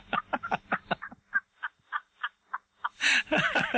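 A person laughing: a quick run of short laugh pulses that slows and fades over the first three seconds, then a louder burst of laughter near the end.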